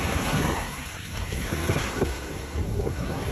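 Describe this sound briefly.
Small waves washing onto the sand at the water's edge, a steady rushing wash, with wind buffeting the microphone in gusts.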